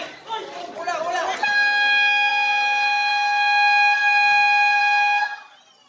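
Basketball game horn sounding one steady, loud tone for about four seconds, starting about one and a half seconds in and then cutting off: the buzzer marking the end of the quarter.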